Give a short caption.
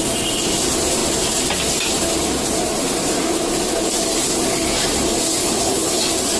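Metal spoon clinking against foil bowls and a steel tray as green chutney is spooned onto fuchka shells.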